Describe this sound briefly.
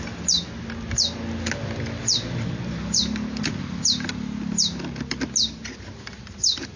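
Scattered clicks and knocks of plastic and metal parts and tools being handled while a Sony CK-11 boombox is taken apart and its speakers are lifted out.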